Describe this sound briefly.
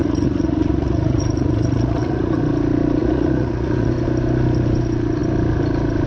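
2003 Yamaha XT225's air-cooled single-cylinder four-stroke engine running steadily while the motorcycle is ridden.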